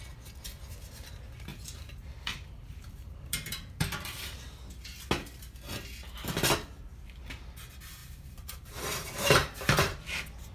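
Metal exhaust expansion chamber being handled and set into place against an engine and steel frame: scattered metallic clanks and knocks with scraping and rubbing between them, a quick cluster of the loudest knocks near the end.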